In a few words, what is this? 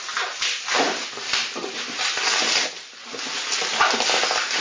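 packaging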